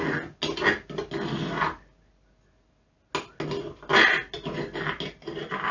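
Pestle crushing and grinding garlic in a mortar: two bouts of gritty scraping and pounding, each about two to three seconds long, with a pause of over a second between them.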